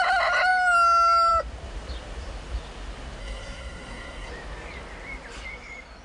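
A rooster crowing once: a few short broken notes, then a long held note that stops about one and a half seconds in. Faint bird chirps follow.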